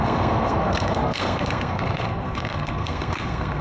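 A packet of LED bulbs being opened by hand: the packaging crinkles steadily, with a few sharp clicks, about one and a half seconds in and again near the end.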